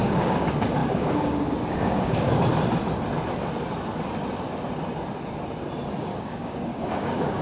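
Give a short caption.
Indian Railways electric locomotive horn sounding a long note.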